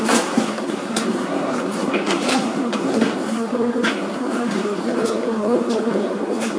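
A room door being opened and gone through: a sharp latch click about a third of half a second in, then several lighter clicks and knocks. A steady hum runs underneath.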